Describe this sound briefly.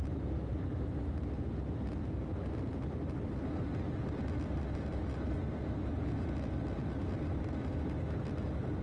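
Cabin noise of an Airbus A319 airliner climbing after takeoff: a steady, loud low rumble of the jet engines and airflow, with a few faint steady hums on top.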